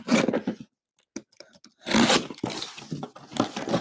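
Taped cardboard box being torn open by hand. There is a short burst of tearing at the start, a few small clicks, and then a longer spell of tearing and rustling from about two seconds in.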